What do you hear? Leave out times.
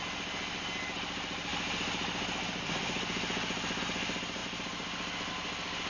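Vertical band sawmill running steadily while ripping an acacia plank lengthwise: a continuous mechanical drone with a constant hum, a little louder at times.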